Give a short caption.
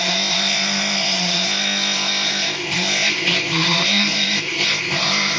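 Stihl 064 two-stroke chainsaw at full throttle, cutting into a redwood trunk.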